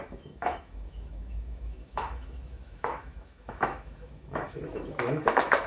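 Vinegar poured from a large plastic bottle into a glass, with clinks and knocks of glass and bottle being handled, and a quick run of several knocks near the end.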